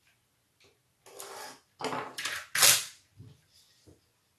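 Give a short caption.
Kapton tape pulled off its roll and stuck down on a wooden workbench: several short rasping pulls of tape among light clicks and handling knocks.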